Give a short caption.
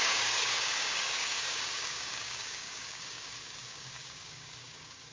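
A hot tadka of cumin seeds, green chillies and dried red chillies in oil, poured from an iron tawa into a pot of kadhi, sizzles loudly as it hits the curry.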